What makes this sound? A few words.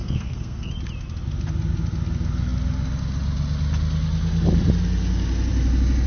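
car engine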